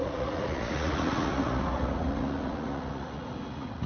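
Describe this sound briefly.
Flatbed tow truck's engine and winch running steadily as a pickup is pulled up the tilted bed.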